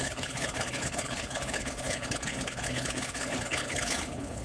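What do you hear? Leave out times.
MerCruiser 7.4 L 454 big-block V8 in a sterndrive boat running on the trailer with its Corsa Captain's Call side exhaust open, exhaust and cooling water blowing out of the hull-side ports.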